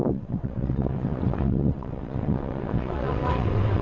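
Wind buffeting the microphone over a steady low rumble.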